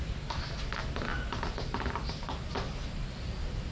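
A car tyre moves slowly beside a pile of green chillies on a tiled floor, with light, irregular clicks and crackles over a low steady rumble.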